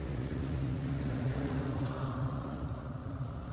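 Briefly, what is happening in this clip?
Highway traffic with heavy vehicles such as buses and trucks going by: a steady low engine drone over tyre and road noise.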